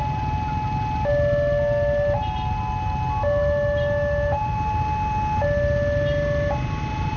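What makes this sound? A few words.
level crossing alarm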